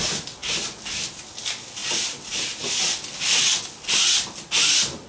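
A hand rubbing decoupage tissue paper flat onto a table top to press out wrinkles. It makes a run of swishing strokes about two a second, which get louder past the halfway point.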